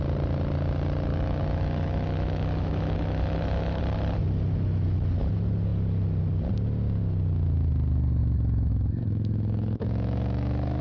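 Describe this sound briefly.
Yamaha XVS650 Drag Star's air-cooled V-twin engine under way, with wind rush over the microphone.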